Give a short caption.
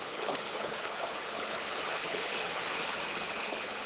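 PESA Elf 2 electric multiple unit rolling past close by: a steady rush of wheels on rail.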